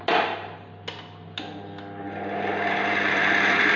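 Stand mixer's tilt head clunking down into place, followed by a couple of clicks, then its motor starting and the balloon whisk beating liquid cream, the whir growing steadily louder as the speed is turned up.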